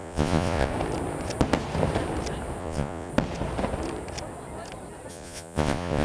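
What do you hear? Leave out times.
Aerial firework shells bursting in quick succession: a dozen or so sharp booms at irregular intervals over a continuous low rumble and crackle of burning stars.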